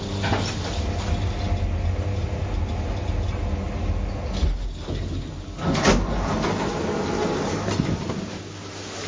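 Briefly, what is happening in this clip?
1987 Valmet-OTIS hydraulic elevator running up between floors, heard from inside the car: a steady low hum from its hydraulic drive with a few small clicks.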